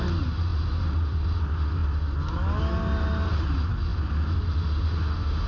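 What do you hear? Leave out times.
Yamaha snowmobile riding along under power, its engine running over a steady low rumble.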